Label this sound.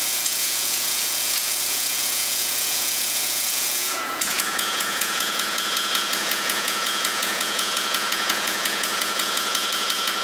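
power hammer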